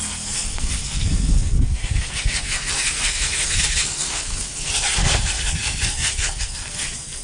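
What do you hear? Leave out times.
Salt grains pouring from a sack into an earthing pit.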